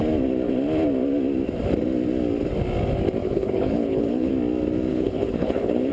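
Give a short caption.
Dirt bike engine running under way on a rough trail, its pitch rising and falling again and again with the throttle.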